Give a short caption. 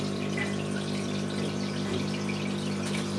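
Aquarium pump humming steadily under a soft wash of bubbling, trickling water.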